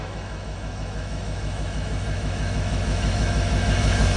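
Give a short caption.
Diesel freight locomotive sounding its multi-chime air horn in four blasts as it approaches: a long one, a shorter one, another long one.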